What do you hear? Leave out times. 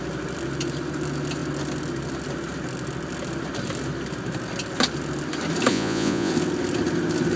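Land Rover Defender engine running as the truck drives over rough, rutted dirt tracks, heard from inside the cab, with frequent knocks and rattles from the body over the bumps.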